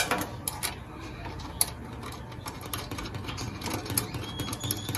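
Small metallic clicks and scrapes of a threaded antenna connector being screwed by hand onto a modem's gold antenna port, with one sharper click near the start.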